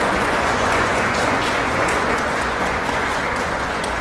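Church congregation applauding: dense, steady clapping that eases off slightly toward the end.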